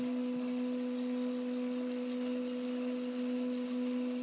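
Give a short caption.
Small electric motor of a hobby robotic car washer running with a steady, even hum.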